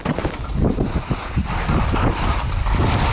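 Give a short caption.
Skis sliding and scraping over snow at speed, mixed with wind rushing over the camera microphone; the noise rises and falls irregularly, with brief dips.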